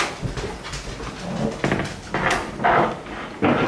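A pet dog making a few short whimpering sounds, starting about one and a half seconds in and again near the end.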